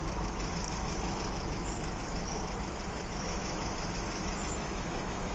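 Steady low rumble of idling engines, with no change in level.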